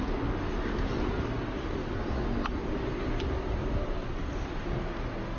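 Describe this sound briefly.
Steady city street traffic and road noise heard from a moving electric scooter, with cars passing.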